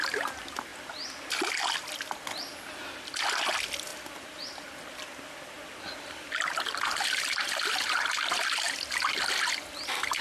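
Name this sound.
water splashing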